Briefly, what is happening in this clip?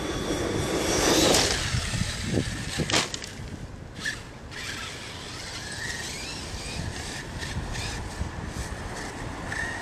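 Arrma Kraton 6S RC truck's brushless electric motor whining as it accelerates.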